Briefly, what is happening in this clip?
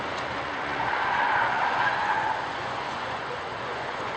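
A car engine running on an open autocross course.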